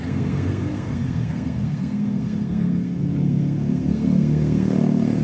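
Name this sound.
vehicle engine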